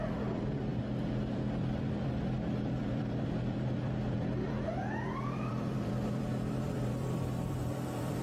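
Doosan DBC130II CNC horizontal boring mill running, a steady mechanical hum over an even machine noise. A brief tone rises and falls about four and a half seconds in.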